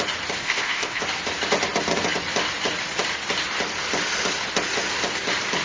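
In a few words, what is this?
rain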